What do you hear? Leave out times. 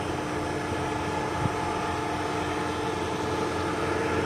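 Diesel locomotives of a Union Pacific local approaching, a steady engine drone with a low rhythmic throb that grows steadily louder.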